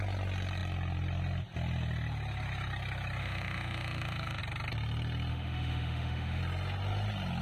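Farm tractor's diesel engine running steadily during a rear-wheel wheelie, its tone unchanged throughout. The sound breaks off abruptly and resumes about one and a half seconds in, and shifts again about four and a half seconds in.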